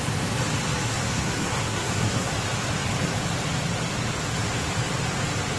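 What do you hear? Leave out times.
Steady hissing of chicken pieces cooking in a steaming stainless steel pot.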